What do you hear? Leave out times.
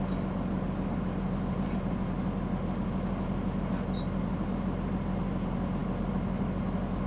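Tractor engine running steadily with an unchanging drone while pulling a small square hay baler.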